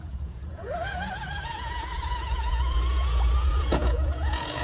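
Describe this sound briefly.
Electric motors of RC scale crawler trucks whining, rising and falling in pitch as the trucks drive through shallow creek water, over a low rumble.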